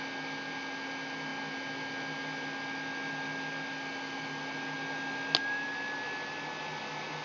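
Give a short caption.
Steady electrical hum and whir of a homemade incubator's PC power supply and fan, with a thin high whine.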